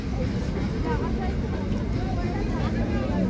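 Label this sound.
crowd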